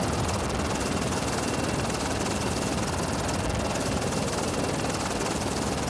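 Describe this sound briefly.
Steady aircraft engine noise: an even rush with a faint, steady high whine, from the taxiing jet airliner or the helicopter flying over the airfield.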